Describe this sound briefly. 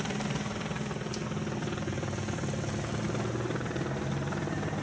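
Steady engine drone of a race helicopter overhead, mixed with race escort motorcycles and the passing bunch of road racing bicycles.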